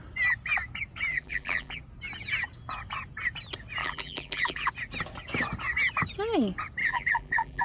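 A flock of white meat-breed broiler chickens crowded at the wire, clucking and peeping in many short calls, several a second; the keeper takes the clamour for the birds wanting feed. About six and a half seconds in, one longer call slides down in pitch.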